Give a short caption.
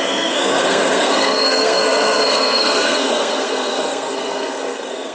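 Schübeler 120 mm electric ducted fans of a large scale model airliner whining as it taxis, the pitch stepping up and down with the throttle.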